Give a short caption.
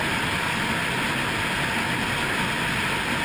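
Fast cave stream rushing over rock.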